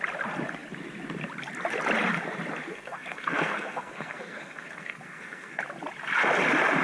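River water splashing and sloshing as a person wades chest-deep through it, in uneven surges, the loudest near the end.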